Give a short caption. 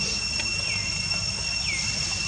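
Outdoor insect drone: a steady high-pitched buzz held at two pitches, over a low rumble.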